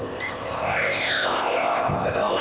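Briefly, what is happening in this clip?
Basketball dribbled and bouncing on a hardwood gym floor, with sneakers moving on the court, heard in a large gymnasium. Voices of players and onlookers calling out run through it.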